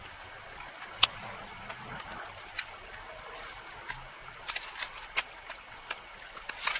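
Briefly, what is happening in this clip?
Dry brush being handled and cut: scattered sharp cracks and snaps of dead twigs and branches.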